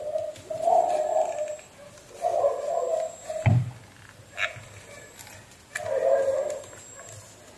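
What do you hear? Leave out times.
Handling noise as the repaired headset cable and heat-shrink tubing are worked by hand on a workbench: scattered sharp clicks and taps.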